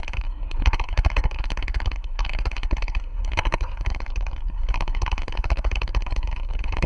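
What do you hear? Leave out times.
Wind rushing steadily over the microphone while a mountain bike rolls down a gravel dirt road. The tyres crunch over the gravel and there are irregular knocks and rattles from bumps in the track.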